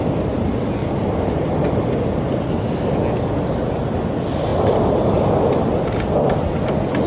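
Outdoor ambience: a steady low rumbling noise with faint, short bird chirps now and then.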